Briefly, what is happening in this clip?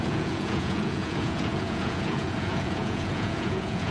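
New Holland 575 small square baler running behind a tractor, baling straw, with the tractor's engine underneath.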